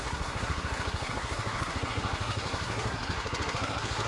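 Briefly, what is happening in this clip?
Husqvarna 701 enduro's single-cylinder engine running steadily at low revs with a deep low rumble.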